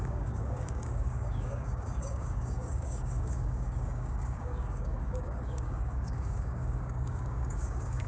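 Outdoor ambience: a steady low rumble with scattered faint clicks and a few short, faint bird chirps.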